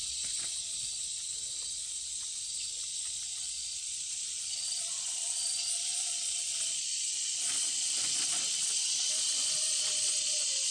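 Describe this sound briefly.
Steady chorus of insects, crickets or cicadas, with a few short falling chirps.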